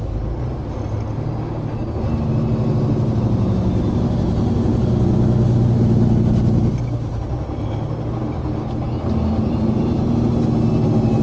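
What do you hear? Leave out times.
Peterbilt 389's Caterpillar C15 diesel running under way as the truck slows down an off-ramp.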